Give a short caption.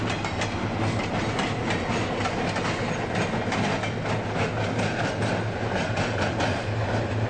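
EMD SW1200 switcher locomotive passing with a caboose: its 12-cylinder 567 diesel engine running with a steady low drone, while the wheels click rapidly over the rail joints.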